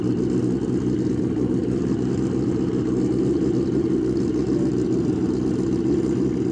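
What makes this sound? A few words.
motorcycle engine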